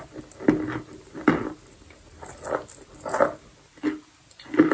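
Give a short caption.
A person biting and chewing lumps of wet chalk: steady, crunchy chewing.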